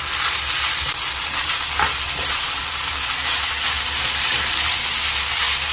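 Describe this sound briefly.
Fried rice sizzling in a nonstick frying pan as it is stir-fried with a wooden spatula and a metal spoon, with scattered sharp clicks of the utensils against the pan.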